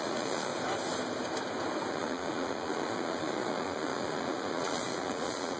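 Steady flight-deck noise of a Boeing 737 on approach: an even rush of airflow and engine noise heard from inside the cockpit, with no change in level.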